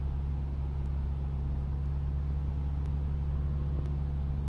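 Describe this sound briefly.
Cessna 152's four-cylinder piston engine and propeller running steadily at constant power, a low even drone.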